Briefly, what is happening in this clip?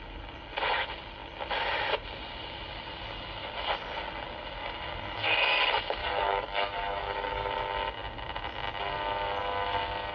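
Unitra Eltra Donald MOT-763 pocket radio on the medium-wave band giving out only static hiss and buzzing interference, with no station received. The interference swells in bursts.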